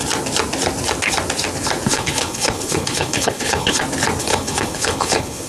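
Deck of tarot cards shuffled by hand, hand to hand: a fast, irregular run of soft card clicks and flicks, several a second, that stops near the end.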